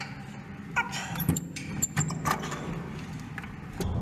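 Metal clinks and knocks of climbing hardware on a steel ladder with a fall-arrest rail: harness carabiners and lanyard rattling against the rungs and rail. A handful of sharp knocks and jingling clinks come about a second in and through the middle.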